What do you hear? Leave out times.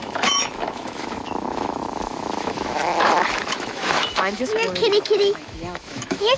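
Mostly people talking.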